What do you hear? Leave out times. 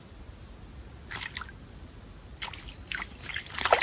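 A hooked small fish splashing at the water surface as it is drawn in on a float rod.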